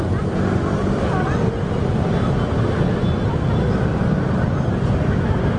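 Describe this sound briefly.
Steady loud low rumble of wind buffeting the camera microphone outdoors.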